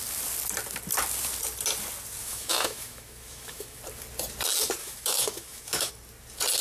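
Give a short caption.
Michelle Super Zigzag household sewing machine (Chinese-made) stitching a zigzag seam at an even, modest speed.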